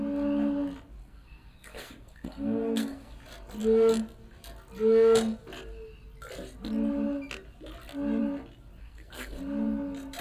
wasserorchester, wasser orgel
H2Orchester des Mobilen Musik Museums - Instrument Wasserorgel - temporärer Standort - VW Autostadt
weitere Informationen unter